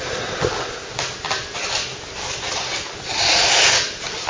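Paper rustling as it is handled, then a sharpness test: the Ganzo G301 B multitool's main blade slicing through a sheet of paper, a short hiss of under a second about three and a half seconds in. The edge cuts paper, though not especially keenly.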